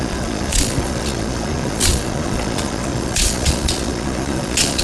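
Chef's knife cutting broccoli florets on a wooden board: several sharp, irregularly spaced knocks as the blade snaps through the stems and strikes the wood.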